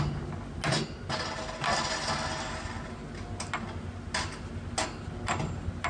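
Sharp, irregular clicks and clinks from a metal washer and wing nut on a plexiglass cage panel as they are handled, about eight in all. One near two seconds in is followed by a short ringing rattle.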